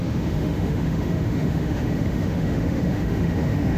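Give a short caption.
Helicopter engine and rotor noise heard from inside the cabin.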